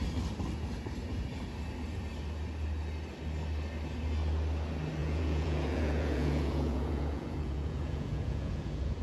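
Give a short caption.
Passenger train passing close at speed.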